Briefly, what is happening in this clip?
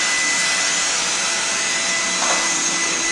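HVLP paint spray gun with a gravity-feed cup spraying lacquer, its air supply giving a steady whine and hiss.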